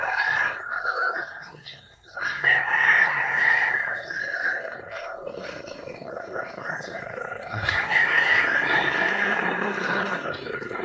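Roosters crowing several times, long drawn-out crows one after another, with a low steady hum coming in during the second half.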